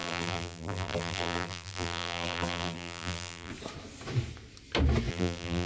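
Rustling, scraping and bumping as someone moves about a cramped fibreglass V-berth, handling the phone among foam pool noodles and rope. A loud rustle swells about two and a half seconds in, with sharp knocks about a second in and a heavy thud about five seconds in.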